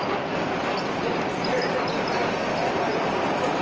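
Steady running noise of an old streetcar in motion, heard from on board, with voices under it.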